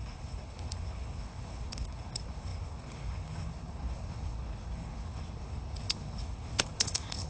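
A faint low rumble, then in the last second and a half a quick run of sharp clicks from a handheld lighter being struck to light pine sap.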